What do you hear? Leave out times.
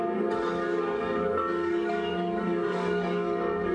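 Full peal of a five-bell church set in F3, all bells swinging together with overlapping strikes.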